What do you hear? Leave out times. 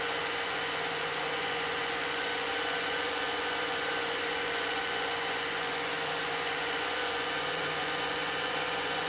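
An old 8mm film projector running steadily, its motor and film-advance mechanism making a continuous mechanical whir.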